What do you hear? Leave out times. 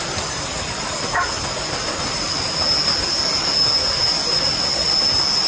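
Chorus of night insects trilling steadily at a high pitch, with three faint short ticks spread through it.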